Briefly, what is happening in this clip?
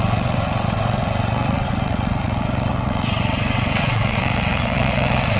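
Weima 1100F-6 walk-behind tractor's single-cylinder engine running steadily under load as the machine pulls a plough through garden soil.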